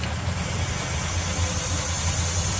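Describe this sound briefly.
A steady low mechanical hum, like an engine or motor running.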